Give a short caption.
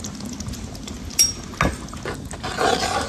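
Cooking in a large aluminium pot of tomato sauce: a spoon stirring, with knocks and a couple of sharp metal clinks against the pot, and beaten egg poured into the sauce.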